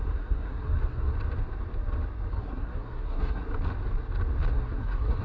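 Wind buffeting the microphone of a moving motor scooter, a loud low rumble that swells and dips unevenly, with the scooter's engine and tyre noise underneath.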